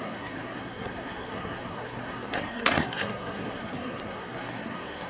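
Hands handling the subwoofer's control panel and cables, giving a small click at the start and a few sharp clicks with a knock about three seconds in, over a steady low hum and hiss.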